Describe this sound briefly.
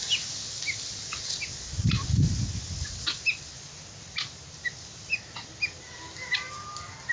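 Free-ranging hens and a rooster clucking softly and sparsely while they forage.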